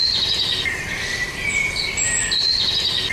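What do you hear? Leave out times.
Birdsong.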